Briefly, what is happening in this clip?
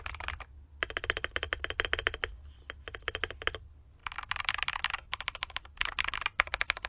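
Sound test of an Akko MOD007 aluminium-plate mechanical keyboard with lubed and filmed JWK Black linear switches and Akko ASA keycaps: a steady run of fast keystrokes, clean with some thack.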